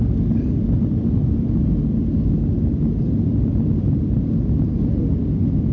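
Inside the cabin of a Southwest Airlines Boeing 737 rolling along the runway: a steady, loud, low rumble of the jet's engines and wheels.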